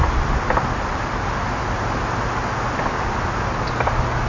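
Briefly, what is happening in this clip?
Outdoor street ambience.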